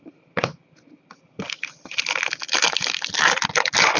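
Crinkling and rustling of card packaging as trading cards are handled: a single click about half a second in, then a dense, irregular crackle from about a second and a half on.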